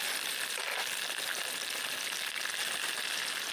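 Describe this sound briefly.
Arctic grayling frying in a pan on a gas camp stove.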